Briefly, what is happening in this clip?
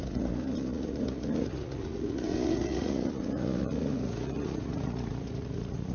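Dirt bike engine running under load while riding.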